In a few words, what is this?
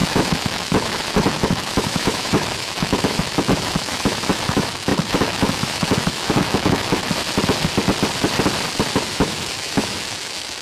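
fireworks cake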